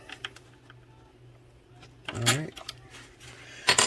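Small metal parts being handled: faint clicks and taps of a brass stuffing tube against an aluminium boat strut over a low steady hum, with a short wordless vocal sound about halfway through and a sharp click near the end.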